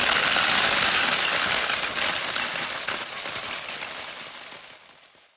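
A dense mechanical rattle of many tiny rapid clicks, like a ratchet or gears. It starts suddenly and fades away over about five seconds.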